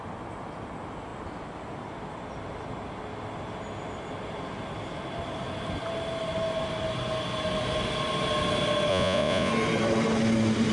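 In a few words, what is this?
train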